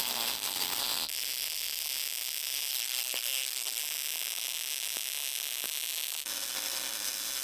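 Short-circuit MIG welding arc running a downhill root on an open butt joint in 11-gauge carbon steel, a steady hiss that changes abruptly in tone about a second in and again about six seconds in.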